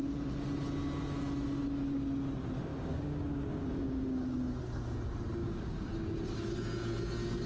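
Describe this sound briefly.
Lambretta racing scooter's two-stroke engine held at high revs at full race pace, heard from onboard with wind rush.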